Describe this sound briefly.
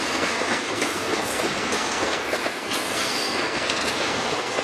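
Freight train flatcars rolling past close by: a steady rumble of steel wheels on rail, broken by the clickety-clack of wheels over rail joints, with a few brief high wheel squeals.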